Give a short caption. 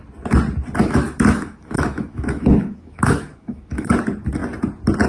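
GAN Megaminx, a plastic twelve-sided twisty puzzle, being turned with one hand.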